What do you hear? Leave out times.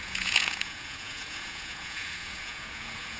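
Motorboat engine running steadily and slowly picking up speed, with water rushing along the hull.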